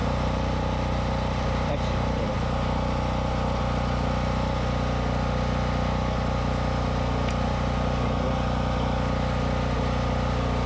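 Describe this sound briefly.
An engine running steadily at idle: a constant low drone with an even pulse.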